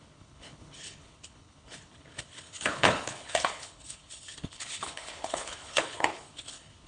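Cardboard packaging and a paper sleeve being handled: irregular scraping, rustling and small clicks as a small accessory is pulled out of a box tray, loudest about two and a half seconds in.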